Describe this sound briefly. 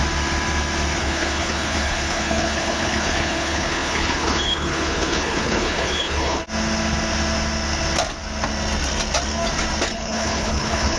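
Diesel engines of rail track-maintenance machines running steadily.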